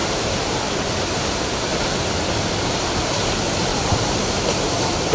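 Ocean surf breaking on a beach: a steady, dense rush of waves.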